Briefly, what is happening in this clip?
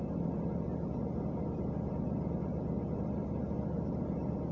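Steady low rumble of a car stopped and idling at a traffic light, with crossing traffic passing ahead. A few faint clicks are scattered through it.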